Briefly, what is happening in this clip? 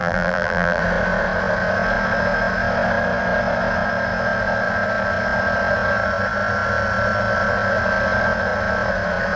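Blade 350 QX quadcopter's electric motors and propellers whining steadily in flight, heard from the drone's own camera, the pitch shifting slightly.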